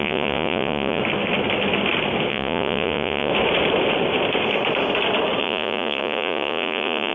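House fire burning with a dense, steady crackle and irregular sharp pops, heard through a Ring doorbell camera's microphone.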